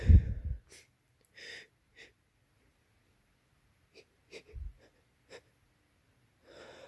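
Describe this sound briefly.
A person's sneeze build-up.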